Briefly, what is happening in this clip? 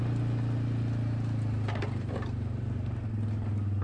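A heavy vehicle's engine running at a steady speed.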